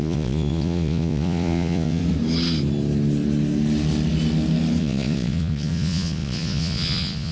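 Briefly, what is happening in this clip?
An engine revving.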